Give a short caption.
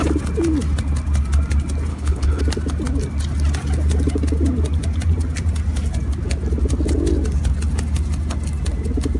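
Feral pigeons cooing again and again in low, repeated calls, over a steady low rumble and a stream of faint clicks.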